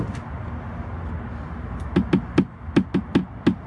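A cast iron Dutch oven being set down and handled on a table: one sharp knock, then, about two seconds in, a quick run of about seven hard knocks and taps over less than two seconds.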